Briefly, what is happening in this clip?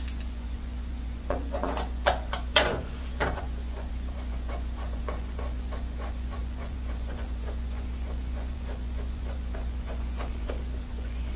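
Small screws and a screwdriver clicking against a radio's metal bottom cover as the screws are put in.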